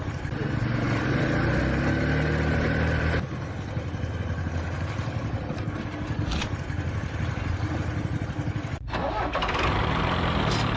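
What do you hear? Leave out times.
Vehicle engine running.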